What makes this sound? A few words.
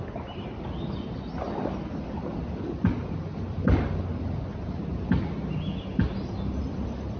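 knocking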